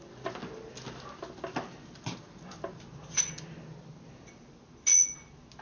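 A dog whimpering, with a short, sharp high-pitched cry about five seconds in.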